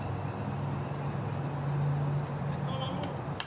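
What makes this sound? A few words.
catcher's mitt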